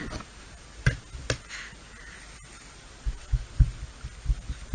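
Toothbrush bristles dabbed and tapped against a clay roll-cake model on a towel-covered table, giving it a rough texture: a brief noise at the very start, two light clicks about a second in, then soft, low, uneven thumps, three or four a second, through the second half.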